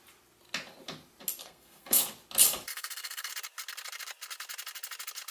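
Hand socket ratchet clicking rapidly, about ten clicks a second for roughly three seconds in the second half, as it snugs a screw through a steel TV wall-mount bracket. Before that, a few scrapes and knocks of the tool and bracket being handled.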